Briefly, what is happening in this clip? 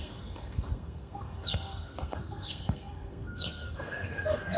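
Small birds chirping.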